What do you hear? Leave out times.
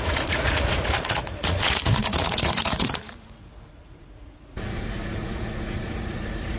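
A run of short clips of a car tyre rolling over and crushing objects: sharp cracks and dense crackling and crunching.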